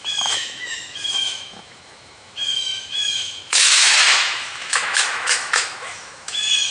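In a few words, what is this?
bird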